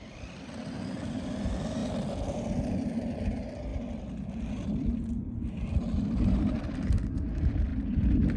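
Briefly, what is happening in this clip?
Rhybor remote-control car driving over wet asphalt: its electric motor whines, rising and falling in pitch with speed, over the hiss of its tyres.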